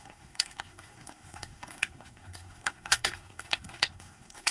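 Hands kneading soft, oiled wheat-flour dough in an aluminium bowl: faint, irregular clicks and pats as the dough is pressed and turned against the metal.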